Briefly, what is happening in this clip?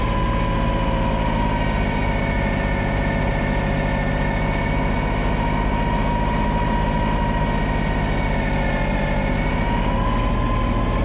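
John Deere 2032R compact tractor's three-cylinder diesel running under steady load, driving a front-mounted 60-inch snow blower that is throwing snow. There is a constant engine drone.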